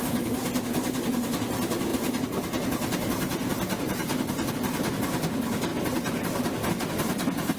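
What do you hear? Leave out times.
Narrow-gauge steam locomotive 99 1781-6, a 2-10-2 tank engine, working its train at speed, heard from the train just behind it: a loud steady mix of exhaust, running gear and wind rushing past, with a dense rapid rattle.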